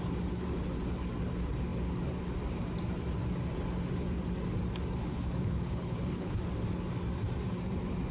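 Airbus A319 taxiing after landing, heard from inside the passenger cabin: steady engine and cabin noise with a constant low hum.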